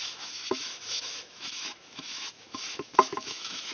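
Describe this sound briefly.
Footsteps crunching in snow.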